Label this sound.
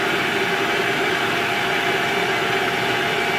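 stand mixer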